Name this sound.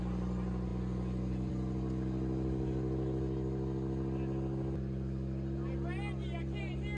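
car engine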